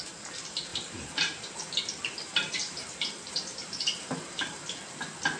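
A pot of yellow sour broth with sour eggplant (terong asam) boiling on a stove burner: irregular bubbling and small pops over a faint steady hiss.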